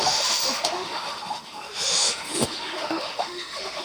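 Water sloshing and splashing faintly around a plastic tub of koi held in pond water, with two brief louder splashes about half a second in and about two seconds in.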